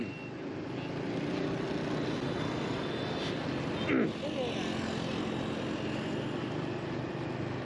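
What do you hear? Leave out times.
Steady motorbike and street-traffic noise heard from a vehicle on the move: a constant engine hum and road noise.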